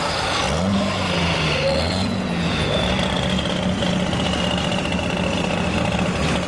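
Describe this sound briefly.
Modified pulling tractor engine at full throttle under load, its pitch wavering up and down as it drags the sled.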